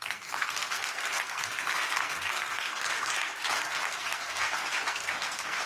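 Audience applauding: many hands clapping at an even level.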